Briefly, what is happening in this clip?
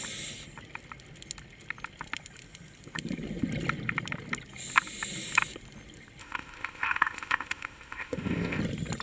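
Scuba diver breathing through a regulator underwater.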